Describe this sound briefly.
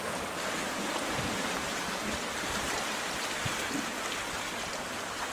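Sea surf washing and breaking against shoreline rocks, a steady rush of water, with wind gusting on the microphone in low rumbles.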